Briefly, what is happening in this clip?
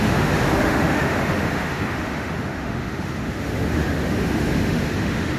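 Pacific Ocean surf breaking and washing up a sand beach: a continuous rushing roar that swells and eases as each wave breaks.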